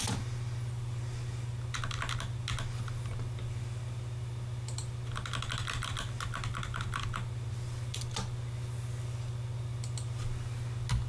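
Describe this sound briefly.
Typing on a computer keyboard in several bursts of keystrokes with pauses between, over a steady low hum.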